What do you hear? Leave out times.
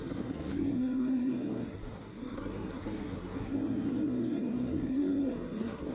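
Enduro dirt bike engine revving, its pitch climbing and dropping back again and again as the throttle is opened and closed over rough ground.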